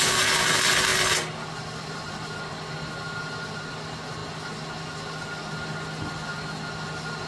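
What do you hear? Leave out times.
Electric arc welding on steel.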